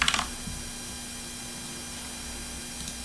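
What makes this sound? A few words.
keyboard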